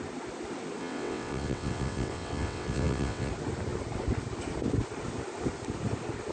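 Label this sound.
glass bowls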